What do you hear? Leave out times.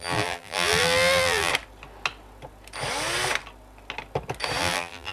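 Cordless drill-driver running in several short bursts, each motor whine rising and falling in pitch, as it backs screws out of a plastic switch housing. Small clicks and knocks of the bit and parts come between the bursts.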